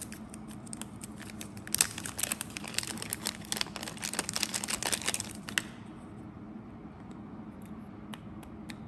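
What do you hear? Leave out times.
Cardboard and paper packaging rustling and crinkling as an action camera's box is unpacked, with sharp clicks and knocks of small plastic parts being handled.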